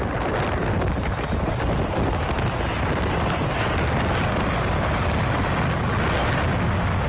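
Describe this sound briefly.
A Boeing 727's three Pratt & Whitney JT8D turbofans at takeoff power during the takeoff roll, extremely loud and steady, mixed with heavy wind buffeting on the microphone.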